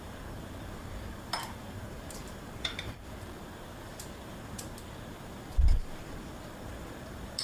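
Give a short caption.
Metal spoon clinking lightly against drinking glasses as rose syrup is spooned in, a scattered series of short ticks.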